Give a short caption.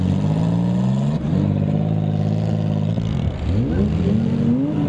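Engines of several six-cylinder demolition derby cars running together and revving, their pitch climbing and falling as the cars accelerate and back off.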